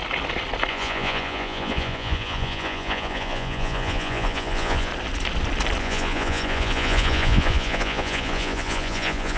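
E-bike rolling along a trail: the tyres give a steady crackling hiss over the ground, with wind rumbling on the microphone underneath.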